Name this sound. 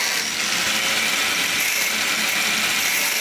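angle grinder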